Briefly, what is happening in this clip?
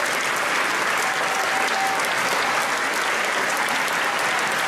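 Large standing audience applauding, a dense, steady sound of many hands clapping, with a few voices calling out over it.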